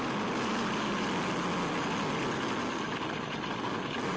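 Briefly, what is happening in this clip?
Electric drivetrain of a 1/10 Tamiya Wild Willy 2 RC truck heard from its onboard camera: motor and gear whine rising and falling in pitch with the throttle over a steady rush of tyres on paving and gravel.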